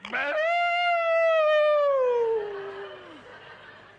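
One long drawn-out vocal call from a performer: it rises quickly in pitch, holds, then slowly slides down and fades out about three and a half seconds in.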